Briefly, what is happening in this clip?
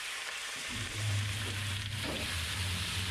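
Clatter and knocks of a steel wok ladle against pans and pots.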